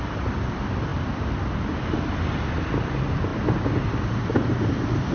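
Steady low outdoor rumble, like wind on the microphone or distant traffic, with a few faint short clicks in the second half.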